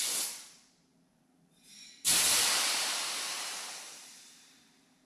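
Compressed-air bait gun for boilie paste hissing: a short blast of air just after the start, then a louder blast about two seconds in that fades out over a couple of seconds.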